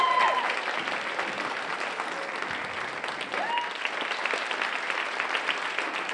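Audience applauding, loudest at the start and then steady.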